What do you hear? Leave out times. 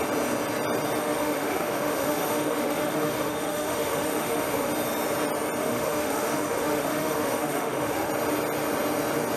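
Toolpost grinder running steadily on an Axelson engine lathe, its belt-driven wheel grinding the jaws of a spinning Bison 3-jaw chuck true to remove their splay and runout. A steady machine whine with a few held tones.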